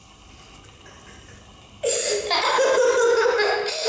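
A young boy laughing hysterically. It starts suddenly about halfway in, after a short quiet pause, and is loud.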